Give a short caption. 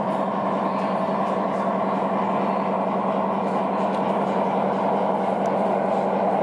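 Steady diesel engine drone from a sound-fitted (DCC sound) model diesel locomotive played through its small on-board speaker, with a constant low hum underneath.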